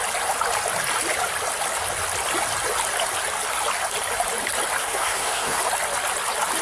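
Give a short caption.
A rocky stream rushing steadily over rocks. It cuts in out of silence.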